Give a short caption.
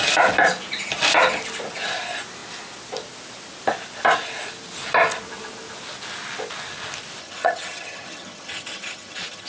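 A kitchen knife chopping red onion on a wooden cutting board.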